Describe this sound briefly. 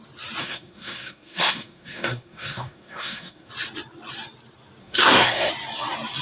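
Metal spatula stirring and scraping a thick, sticky mass of biko (glutinous rice cooked in coconut milk) in a wok.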